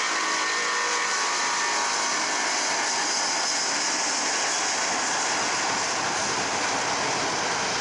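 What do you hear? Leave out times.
Airbus A330 twin turbofan engines running at taxi power close by: a loud rushing jet noise with a high whine. The whine slides down in pitch.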